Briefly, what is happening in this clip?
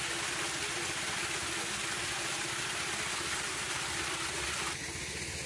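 Water from a hose gushing and splashing into a large concrete water jar over a steady motor drone.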